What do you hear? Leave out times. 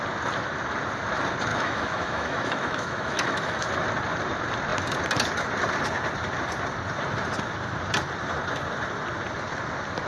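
Rain falling steadily during a thunderstorm, an even hiss, with frequent sharp taps of drops striking a hard surface scattered throughout.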